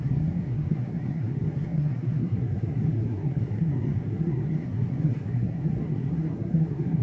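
Combine harvester running steadily while cutting: a constant low engine and machinery rumble, heard from inside the cab.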